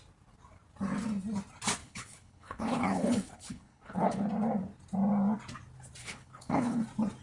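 Two dogs play-fighting, growling in about five rough bursts of half a second or so, with a few sharp clicks between them.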